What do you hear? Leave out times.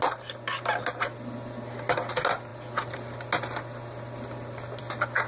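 Plastic bottom access cover of a Lenovo G770 laptop being pried off by hand: irregular sharp clicks and snaps of the cover's clips letting go, with light scraping of plastic.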